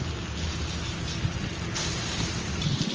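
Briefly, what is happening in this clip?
Egg, ham and bacon sizzling on a hot flat-top griddle, with clicks and scrapes of a metal spatula on the plate. A steady low hum runs underneath.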